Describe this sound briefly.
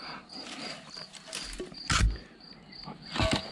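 Gloved hands scraping and digging through loose soil and small stones, many short scratches and clicks.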